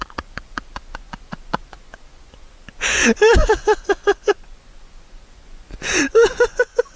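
A young man laughing hard. Faint quick gasping comes first, then two loud bursts of rapid 'ha-ha-ha' laughter, the second a couple of seconds after the first.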